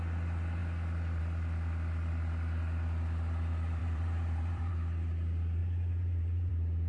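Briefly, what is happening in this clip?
Lincoln Town Car's 4.6-litre V8 idling steadily and smoothly just after a cold start, on Royal Purple oil.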